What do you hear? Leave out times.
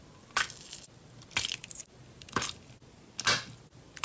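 Small sealed plastic zip bags of orange gel squeezed by hand.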